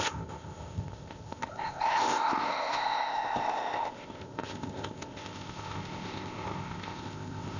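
A rooster crows once, about one and a half seconds in, one long call lasting about two seconds, with a few soft knocks around it. From a little past halfway a steady low engine hum sets in, a utility vehicle idling.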